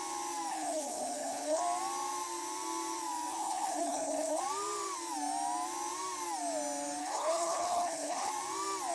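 FPV quadcopter's brushless motors and propellers whining, heard from on board. The pitch rises and falls with the throttle, with a deep drop and recovery near the end.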